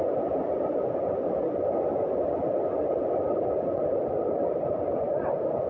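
Steady rushing noise of a large waterfall and the river below it, a dense low roar-like hiss that does not change.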